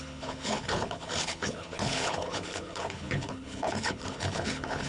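Cloth towel being spread, rustled and pressed against the fabric wall of a ground blind by hand, with a series of short handling noises and a few sharp knocks, the sharpest about two seconds in and again near four seconds.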